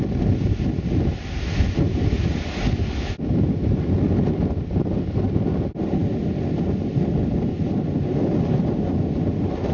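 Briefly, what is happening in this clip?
Wind buffeting the microphone.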